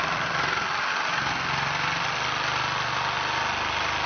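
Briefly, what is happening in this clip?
Procraft electric reciprocating saw with a Bosch metal-cutting blade sawing through a rusty steel pipe.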